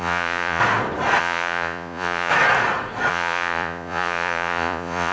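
Smith machine bar sliding along its guide rails in a rhythmic rubbing hiss, about one stroke a second, as it is ridden down and up through back squats.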